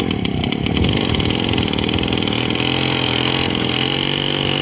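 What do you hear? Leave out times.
Small 50cc engine on a motorised bicycle running with an even pulsing beat.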